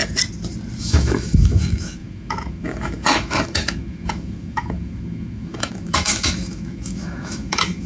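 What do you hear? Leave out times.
Clear plastic cover and cardboard box of an action-camera package being handled and pried at: scattered clicks, scrapes and rustles.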